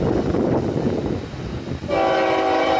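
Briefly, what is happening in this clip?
Florida East Coast Railway diesel freight locomotive sounding its air horn as it approaches and crosses a road crossing: long, long, short, long, the grade-crossing signal.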